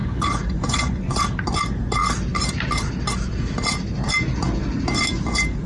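Small ceramic dish being tapped over a bowl to knock out the last of the minced fresh garlic: a steady run of light clinks, about two to three a second, each with a short ring.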